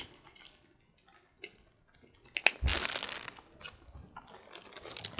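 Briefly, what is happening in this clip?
A plastic bag being handled, crinkling and rustling, with a few sharp clicks and knocks.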